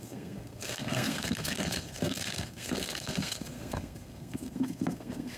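Thin clear plastic crinkling and crackling in quick bursts for a couple of seconds as a penny sleeve for a trading card is pulled out and handled. A couple of faint crinkles follow near the end.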